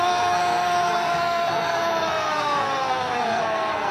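A football commentator's long held goal shout, one sustained high note that sags in pitch near the end, over the steady roar of a celebrating stadium crowd.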